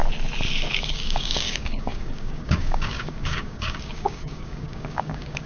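Hand rubbing over a bearded face and mouth close to the microphone: a faint scratchy rustle from about half a second in to nearly two seconds, then only faint scattered clicks.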